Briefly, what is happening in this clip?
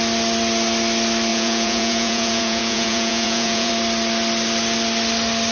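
Electric pressure washer running steadily, its pump motor humming under the hiss of the water jet spraying the floor tiles.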